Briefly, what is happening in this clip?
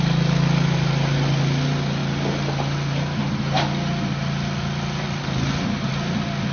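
Ramrod 750A stand-on mini skid loader's small engine running steadily, its note dipping and rising at times as the machine is driven and worked. A few sharp knocks from the machine come through over it.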